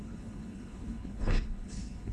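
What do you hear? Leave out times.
Semi truck idling with a steady low hum, heard from inside the cab, with several sharp knocks and clicks from things being handled in the cab.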